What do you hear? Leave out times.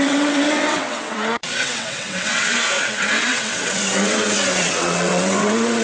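Rally car engines revving hard on a gravel forest stage.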